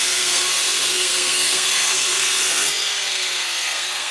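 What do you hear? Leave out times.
Electric angle grinder with a thin cutting disc, cutting through a rusted steel lawnmower blade: a steady high motor whine over a harsh grinding hiss.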